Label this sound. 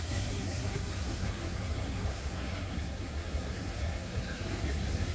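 train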